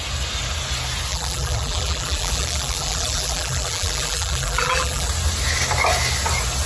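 Batter-coated spiral potato on a wooden skewer deep-frying in hot oil, the oil sizzling steadily as the coating turns crisp. A short sharp tap sounds about four and a half seconds in.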